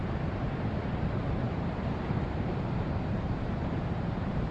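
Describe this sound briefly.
Ocean surf breaking and washing up the beach in a steady rush, with wind noise on the microphone.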